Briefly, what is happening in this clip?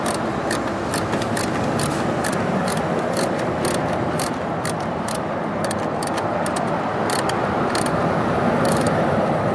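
Ratchet clicking in short irregular runs as a bolt holding the cab's interior trim panel is driven in by hand, over a steady background noise.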